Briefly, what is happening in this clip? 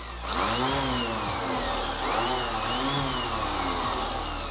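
Stanley FatMax FME440K 480 W random orbital sander running freely off the work.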